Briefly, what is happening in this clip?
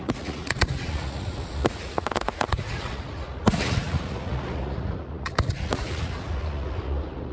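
Aerial fireworks shells bursting overhead, one sharp bang after another with low rumbling echoes.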